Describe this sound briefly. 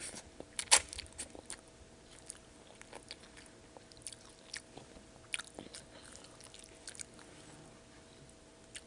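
Close-up mouth sounds of someone eating: irregular sharp clicks and crunches of biting and chewing.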